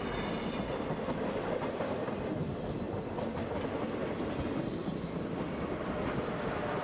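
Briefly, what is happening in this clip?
Railway maintenance-of-way work train rolling past close by, its steel wheels clacking and rumbling over the rails.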